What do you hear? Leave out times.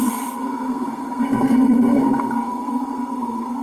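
A scuba diver breathing through a regulator, recorded underwater.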